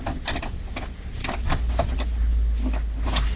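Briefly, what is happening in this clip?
Rusty 18-inch Bahco adjustable wrench handled by gloved hands, its movable jaw worked: irregular metal clicks and knocks.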